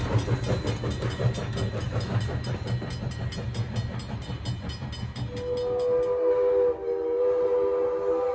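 Steam locomotive pulling a train away with rapid, even exhaust chuffs over a low rumble, then a long steady chime whistle blast of several notes sounding together from just past halfway.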